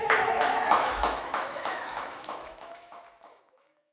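Audience clapping, with sharp separate claps about three a second, fading away near the end.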